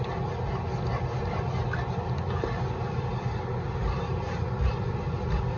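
Pork chops simmering in thin pan gravy in a skillet: a steady bubbling hiss over a low hum.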